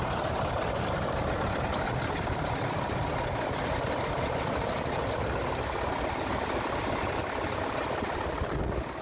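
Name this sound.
truck engine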